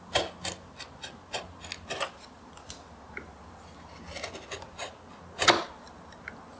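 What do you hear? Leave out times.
A hand carving gouge paring walnut.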